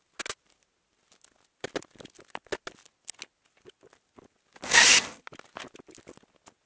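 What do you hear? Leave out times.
Band saw cutting a wooden board.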